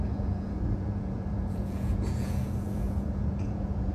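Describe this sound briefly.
Passenger train moving slowly out of a station, heard from on board.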